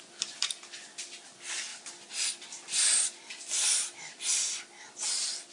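A toddler blowing at a bubble wand: about six short, breathy puffs, roughly one every 0.7 seconds, strongest in the middle.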